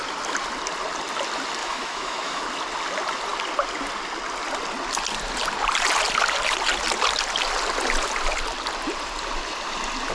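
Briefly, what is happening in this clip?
River water running steadily over rocks, a continuous rushing flow.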